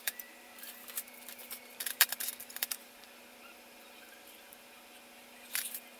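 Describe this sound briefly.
Plastic Gundam model-kit runners and parts being handled, clicking and rattling against each other and the tile floor in three short spells of sharp clicks.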